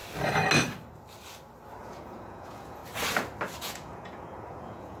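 Iron hinge parts being handled and worked in a bench vise: a rattling scrape ending in a sharp metal clink under a second in, then a shorter rasp and a couple of light clicks a little after three seconds, as the forged hinge is turned back and forth on its pintle to wear the two in together.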